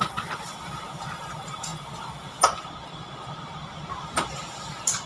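Steady low hum inside a Chu-Kuang Express passenger carriage standing at a station, with a few sharp clicks and knocks, the loudest about two and a half seconds in.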